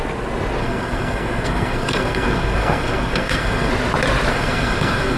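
Chicken braising in soy sauce and vinegar in a wide pan with a steady low sizzle, while a silicone spatula stirs it. From about one and a half seconds in, the spatula knocks against the pan in a handful of sharp clicks, some in quick pairs.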